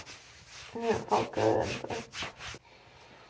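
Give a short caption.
Hands rubbing briskly over the shirt on a patient's back close to the microphone.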